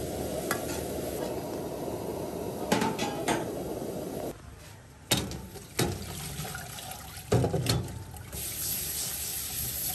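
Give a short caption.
Minced garlic frying in oil in a pan, a steady sizzle.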